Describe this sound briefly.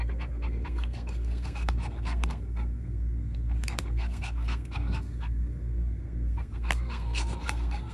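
Small long-haired terrier panting in a steady rhythm, with scattered small clicks and taps throughout.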